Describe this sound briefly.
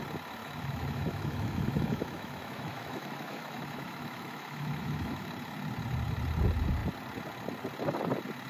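International DT466E diesel engine of a 2000 International 4900 dump truck idling while the raised dump bed is lowered.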